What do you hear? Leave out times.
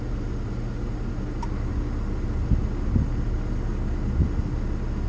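Car engine idling steadily with the vehicle standing still, with a few faint knocks now and then.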